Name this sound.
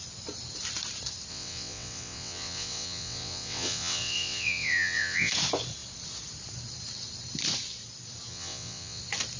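snaps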